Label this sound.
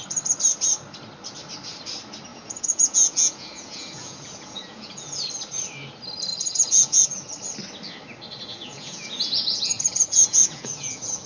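blue tit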